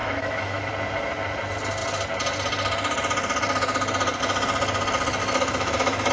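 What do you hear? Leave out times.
Centec 2B horizontal milling machine starting up.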